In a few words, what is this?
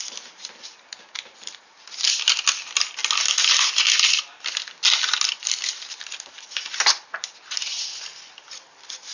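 paper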